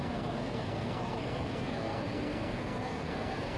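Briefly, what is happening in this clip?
Farm tractor engines running steadily as a line of tractors drives slowly past, with spectators' voices chattering in the background.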